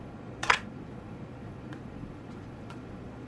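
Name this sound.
ladle on pan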